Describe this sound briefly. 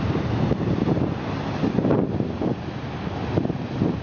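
Wind buffeting the microphone on the open stern of a ferry under way, over a steady low rumble of the moving boat and the rush of its churning wake.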